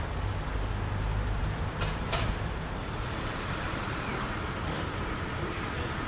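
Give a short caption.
Steady city street traffic noise.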